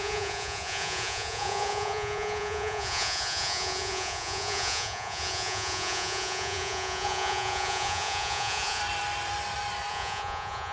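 Motors of a Huina 580 RC excavator whining as the boom, arm and bucket move, in several stretches that start and stop and shift in pitch, over a steady hiss.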